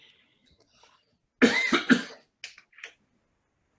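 A person coughing twice in quick succession a little before halfway, with a couple of softer short sounds just after.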